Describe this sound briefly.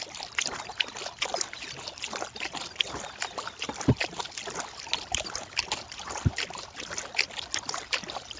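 Kayak being paddled on calm water: the paddle dips and splashes, water drips and trickles, and many small irregular clicks and knocks sound throughout.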